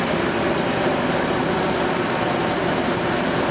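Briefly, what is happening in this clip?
Heavy diesel machinery, the Liebherr 974B excavator's engine, running steadily and loudly.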